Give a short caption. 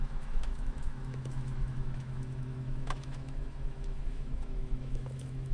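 A steady, loud, low mechanical hum, like a motor running, under a few sharp clicks and light rattles from long vinyl siding panels being handled and snapped into the starter strip.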